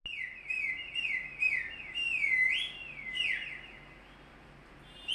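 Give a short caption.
Bird-like whistled calls.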